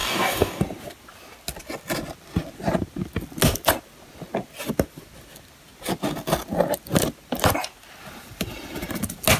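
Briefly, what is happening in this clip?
Cardboard toy box being handled and opened: scattered sharp clicks and short scrapes and rustles of cardboard, coming in busier bursts a few times.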